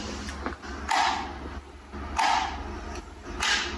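Britânia B30 L desk fan running with a low steady motor hum, and three sharp clicks about a second and a quarter apart, each ringing briefly, as the fan's head mechanism is worked.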